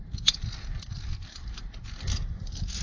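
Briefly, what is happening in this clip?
Sharp metallic clicks and jangles of via ferrata climbing gear (carabiners and lanyard hardware) knocking and clipping, over a steady low rumble on the microphone.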